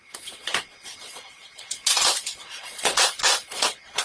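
Scissors cutting along the seam of a polystyrene foam shipping box: a run of short, sharp cutting and scraping strokes with quiet gaps between, most of them in the second half.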